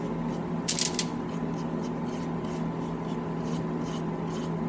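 Paintbrush strokes spreading brown paint on wooden craft sticks: faint, repeated scratchy brushing, with a short cluster of louder strokes about a second in, over a steady low hum.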